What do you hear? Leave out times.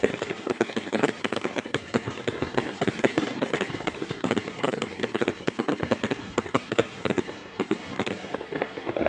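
A long string of firecrackers going off in a rapid, unbroken crackle of bangs, with louder pops scattered through it.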